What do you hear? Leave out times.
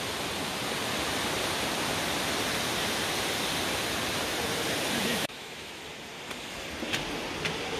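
Steady rushing hiss of falling rain, with no clear single events.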